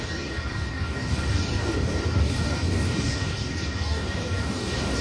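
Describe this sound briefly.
Double-stack intermodal freight train rolling past: a loud, steady rumble of steel wheels on rail, with two faint steady high tones ringing above it.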